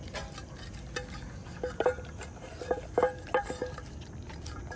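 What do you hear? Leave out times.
Dogo Argentino puppy eating from a stainless steel bowl: wet licking and chewing, with its muzzle and teeth knocking the bowl so it clinks and rings.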